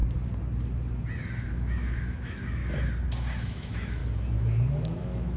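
Crows cawing: a quick series of harsh caws starting about a second in, over a low steady street rumble. A low hum rises in pitch near the end.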